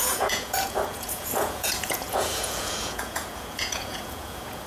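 Metal chopsticks and spoon clinking and scraping against a ceramic plate of stir-fried pork as food is picked up: a string of light, irregular clinks.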